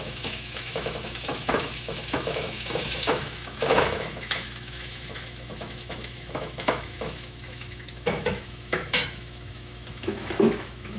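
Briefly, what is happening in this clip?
Food sizzling in olive oil in a frying pan.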